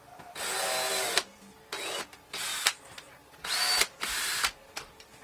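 Cordless drill running in four or five short bursts on a wooden board, each lasting half a second to about a second, its motor whine rising in pitch as it spins up.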